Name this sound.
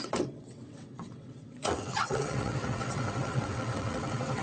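lathe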